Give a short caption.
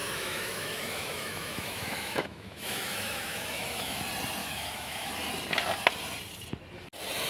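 Aerosol silicone spray hissing from a can's straw nozzle onto rubber van door seals to lubricate them. It comes in long sprays broken by a few short pauses.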